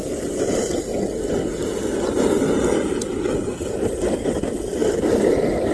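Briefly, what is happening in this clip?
Handheld butane torch flame burning steadily with a continuous low rushing.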